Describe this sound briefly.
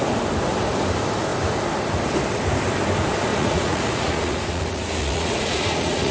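Sea surf breaking and washing up a sandy beach.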